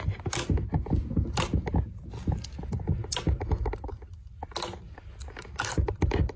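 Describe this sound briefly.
Thick pink slime with small beads mixed in, squeezed and kneaded by hand, making a quick, irregular run of sharp clicks and pops. Described as very satisfying and clicky.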